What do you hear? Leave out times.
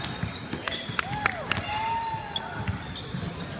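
Basketball game in a large indoor gym: the ball bouncing on the hardwood floor amid the chatter and shouts of players and spectators.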